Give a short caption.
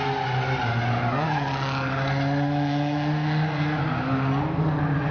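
Toyota AE86 being drifted: its engine held at high revs, the pitch wavering up and down, with tyres squealing.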